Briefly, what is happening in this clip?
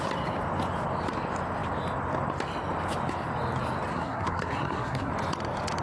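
Tennis ball struck by rackets and bouncing on a hard court in a practice rally.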